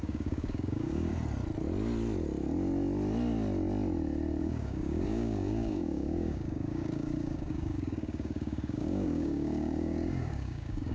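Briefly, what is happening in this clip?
KTM 350 SX-F single-cylinder four-stroke motocross engine revving hard as the bike is ridden around a dirt track, its pitch rising and falling over and over with throttle and gear changes.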